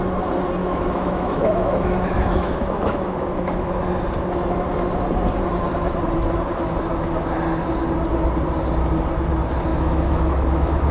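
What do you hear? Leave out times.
Electric bike riding along: a steady hum from its VeeMoto e-Huntsman tires and drive over an even running noise.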